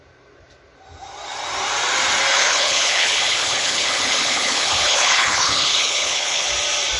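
Handheld blow dryer switched on about half a second in, rising to a steady rush of air that holds for several seconds, then fading out near the end.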